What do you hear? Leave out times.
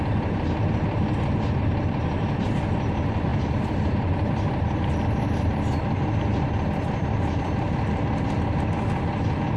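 Cummins ISL9 diesel engine of a 2011 NABI 40-foot transit bus heard from inside the bus: a steady low drone.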